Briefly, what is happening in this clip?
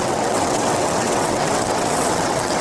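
Steady drone of an ultralight flying boat's engine and pusher propeller in flight, mixed with heavy wind rush over the microphone.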